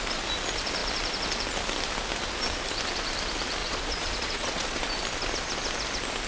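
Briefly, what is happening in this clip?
Steady rain pattering, with faint high chirps now and then.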